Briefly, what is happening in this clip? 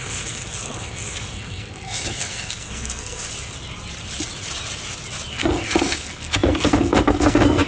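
Wooden pestle pounding in a large wooden mortar, a fast run of knocks while papaya salad ingredients are pounded and mixed.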